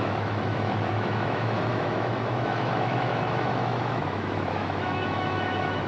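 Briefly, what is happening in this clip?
Boeing 377 Stratocruiser's four Pratt & Whitney R-4360 radial piston engines and propellers at takeoff power during the takeoff roll: a steady drone with a low hum and a whine of higher tones above it.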